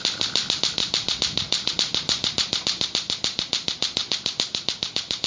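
Lato-lato clacker toy: two hard plastic balls on strings knocking together in a fast, steady rhythm, about seven clacks a second.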